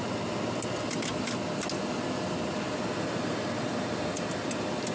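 Steady outdoor background hiss with no rumble, and a few light clicks and a short rattle about one to two seconds in.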